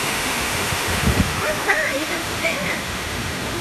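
Water falling over an artificial rock waterfall, a steady rushing. Voices come in briefly about halfway through.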